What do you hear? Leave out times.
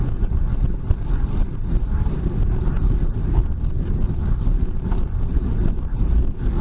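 Steady low rumble of wind and road noise on a bicycle-mounted camera's microphone during a slow, steep climb.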